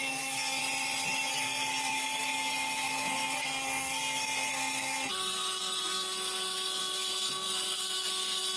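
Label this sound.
wood planer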